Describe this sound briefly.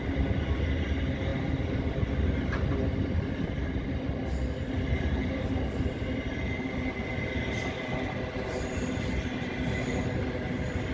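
Container freight wagons rolling past close by: a steady rumble and clatter of steel wheels on the rails, with a thin high wheel squeal that comes and goes.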